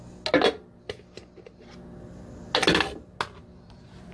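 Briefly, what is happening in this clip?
Plastic clicks and knocks as the cover of an Innogear aroma diffuser is handled and lifted off.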